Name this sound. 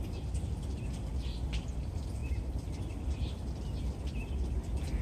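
sparrow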